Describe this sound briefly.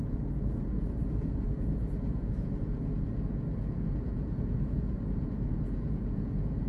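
Steady running noise inside the cab of a V/Line VLocity diesel railcar in motion: a low engine and wheel-on-rail rumble, with a few faint clicks.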